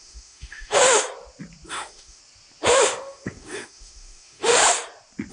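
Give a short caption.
A person breathing hard in time with a repeated yoga movement.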